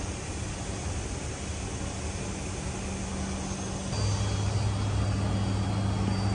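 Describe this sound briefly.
Steady propeller and engine drone inside the flight deck of a Lockheed C-130J in flight, from its four Rolls-Royce AE 2100 turboprops, with a hiss of rushing air.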